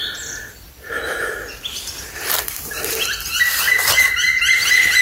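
Birds chirping faintly in the woods in short repeated calls. A steady high tone comes in about two-thirds of the way through and holds, with a couple of light clicks.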